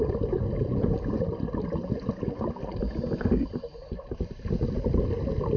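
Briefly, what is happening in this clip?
Scuba regulator breathing heard underwater: long stretches of bubbling exhaust alternate with shorter hissing inhalations, about four breaths in the span.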